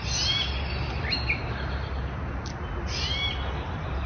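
Birds calling: two high sweeping calls about three seconds apart, with a short rising chirp between them, over a low steady outdoor rumble.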